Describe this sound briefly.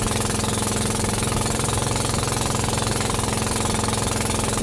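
Motorboat engine running loudly at speed.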